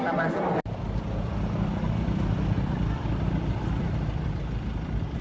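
Car engine idling, a steady low rumble.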